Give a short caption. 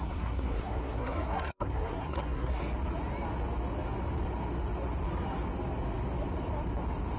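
Steady loud low rumble with faint distant voices in the background.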